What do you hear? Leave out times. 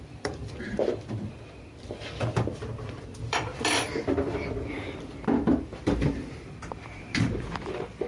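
A metal spoon clinking and scraping against a stainless steel saucepan as boiling vareniki are stirred, among scattered kitchen knocks and clatters.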